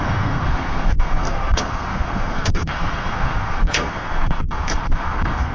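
Aluminium tool-cabinet drawers being pulled open and pushed shut, giving several sharp metal clacks a second or so apart, over a steady loud noise.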